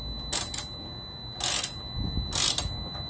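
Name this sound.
ratchet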